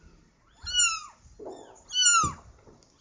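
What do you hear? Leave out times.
Eleven-day-old kitten mewing.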